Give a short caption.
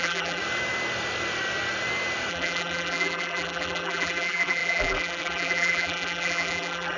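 EGO POWER+ battery power head spinning its 22-inch bristle brush attachment, the bristles sweeping debris off a paved edge.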